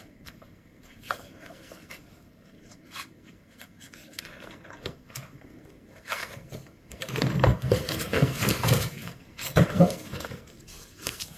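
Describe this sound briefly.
Hands handling a plastic coin-bank toy house: scattered light clicks and taps of plastic.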